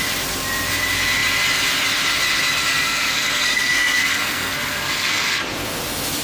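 CNC milling cutter machining a thick steel plate: a steady grinding hiss with a high whine on top, which changes character about five and a half seconds in.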